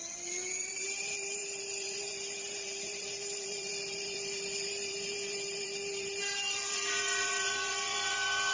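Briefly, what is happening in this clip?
Vertical glass drilling and milling machine at work.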